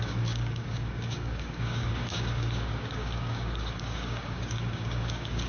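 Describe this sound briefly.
Small handling sounds of paper crafting: soft rustles and taps as glue is applied to a torn piece of white paper and pressed onto a kraft-paper journal page, with a few sharper clicks. A low steady hum runs underneath.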